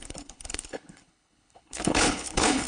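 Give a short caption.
A patch-Loctited bolt on a snowmobile's rear suspension arm being wrenched out. A few faint scrapes.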